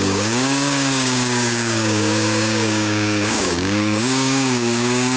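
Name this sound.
chainsaw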